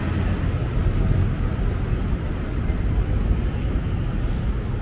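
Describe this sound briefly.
Street traffic: a steady low rumble of passing vehicle engines, swelling slightly now and then.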